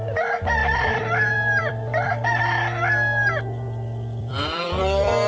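A rooster crowing twice in a row, each crow about a second and a half long and ending on a held note. Near the end a cow starts to moo, its pitch rising.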